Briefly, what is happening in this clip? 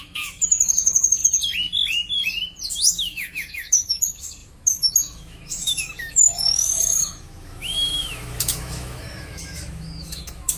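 Caged tledekan, a Cyornis blue flycatcher, singing a rapid, varied run of high whistled chirps and trills.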